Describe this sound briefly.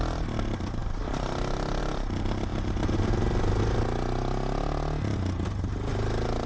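Suzuki DR650's single-cylinder four-stroke engine running through a Lexx MXe slip-on exhaust with the spark arrestor in, under way on the road.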